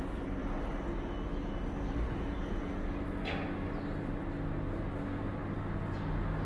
Berlin, Sybelstreet, construction - berlin, sybelstreet, construction
Outside on the street. The sound of a bigger house construction on a cold winter morning.
soundmap d - social ambiences and topographic field recordings
Berlin, Germany, 7 February